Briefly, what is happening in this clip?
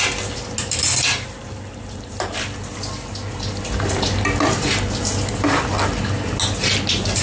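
Metal spoon stirring and scraping chicken and potatoes in a hammered metal cooking pot, with many sharp clanks of metal on metal at uneven intervals over a low steady hum.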